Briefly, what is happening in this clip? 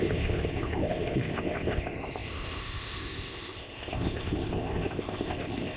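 Scuba diver breathing through a regulator, heard underwater.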